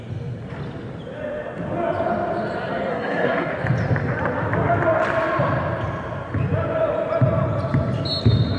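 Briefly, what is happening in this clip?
A basketball bouncing on a gym court during play, with repeated dribbles, over players and spectators calling and shouting in the hall.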